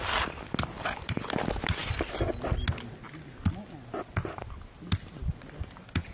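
A series of sharp knocks, about nine of them at uneven intervals of roughly a second, with a brief rushing noise near the start.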